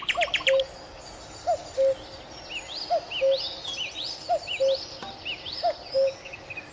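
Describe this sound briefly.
Birds chirping.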